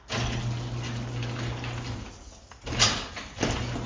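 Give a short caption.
Electric garage door opener running.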